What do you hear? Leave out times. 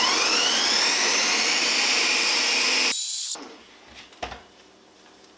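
Countertop blender motor pulsing a wet peach salsa mix.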